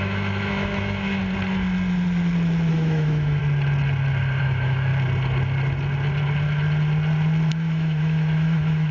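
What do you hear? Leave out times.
Motorcycle engine running at road speed.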